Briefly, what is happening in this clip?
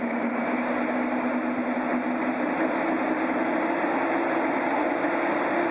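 Airbus A380-800's four Engine Alliance GP7200 turbofans running close by at low thrust.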